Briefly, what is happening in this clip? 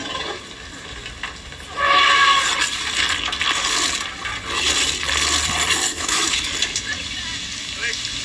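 A film soundtrack heard through laptop speakers.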